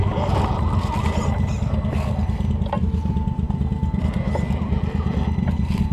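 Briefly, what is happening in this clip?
Axial SCX10 II electric RC rock crawler driving slowly over rocks, its motor and gears whining.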